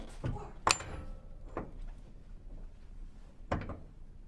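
A few sharp metallic clinks and knocks of a heavy socket and wrench being handled against the truck's steering parts, the loudest about a second in with a brief metallic ring.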